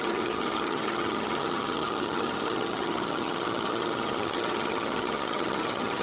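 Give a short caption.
8 mm film projector running steadily, its motor and film-advance mechanism giving an even mechanical whir with a constant pitch.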